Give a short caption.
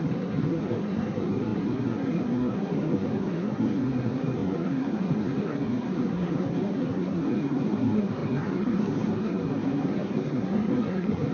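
Steady cabin noise inside an Airbus A320 climbing after takeoff: the jet engines and rushing air drone evenly and deep, with a few faint steady tones running above.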